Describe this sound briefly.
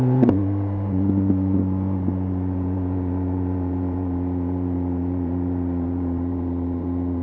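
BMW R1200GS Adventure's flat-twin boxer engine breathing through an Akrapovic HP exhaust while riding.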